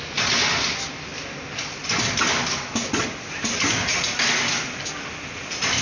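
Loud factory din: a dense rushing noise that swells and fades every second or so, with scattered knocks.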